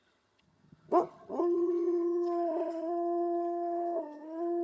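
Wolves howling: a short rising yelp about a second in, then a long, steady howl that holds its pitch and dips slightly near the end, with more than one voice sounding together.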